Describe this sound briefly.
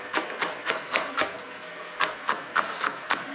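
Kitchen knife chopping carrots into thin strips on a plastic cutting board.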